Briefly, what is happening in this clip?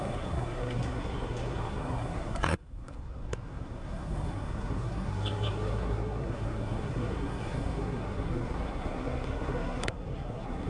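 Yamaha XMAX 300 maxi-scooter riding through town traffic: a steady rumble of engine and road noise, with a few short vehicle-horn toots.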